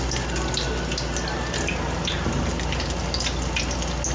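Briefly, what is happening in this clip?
Egg-battered chicken cutlets frying in hot oil in a pan: a steady sizzle with scattered crackles and pops.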